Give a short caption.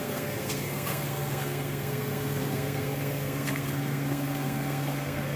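Steady low hum of a powered-up Daewoo Puma 250BX CNC turning center idling, with the hiss of fans behind it.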